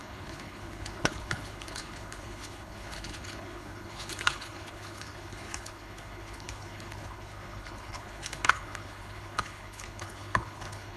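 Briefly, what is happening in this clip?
A plastic spatula stirring and folding a thick, creamy fruit salad in a stainless steel bowl, with scattered sharp taps of the spatula against the bowl.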